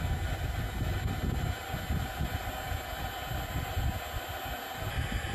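Ryobi 18-volt cordless heat gun running steadily, its fan blowing hot air to shrink heat-shrink tubing, with wind buffeting the microphone in low gusts.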